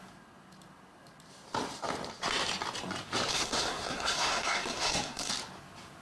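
Paperboard trading-card blaster box being torn open by hand: quiet for nearly two seconds, then a sharp rip about two and a half seconds in, followed by a few seconds of uneven tearing and crinkling as the flap comes away.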